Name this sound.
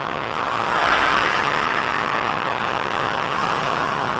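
bus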